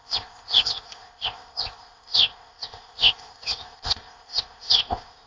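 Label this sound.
dog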